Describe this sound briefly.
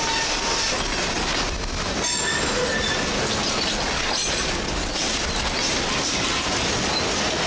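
Freight train boxcars rolling past close by: the steady noise of steel wheels on rail, with clickety-clack over the rail joints and brief high wheel squeals now and then.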